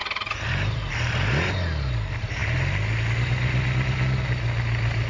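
1981 Honda GL1100 Gold Wing flat-four engine, running on a single Solex 30 PICT-1 carburetor conversion, being started: a second of cranking, then it catches, swings up and down in speed, and settles into a steady idle.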